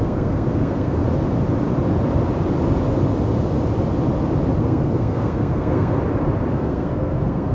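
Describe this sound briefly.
Atlantic Ocean surf breaking and washing up the beach: a steady rush that swells and eases.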